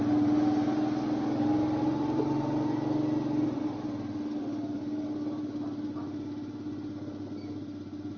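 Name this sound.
ATV engine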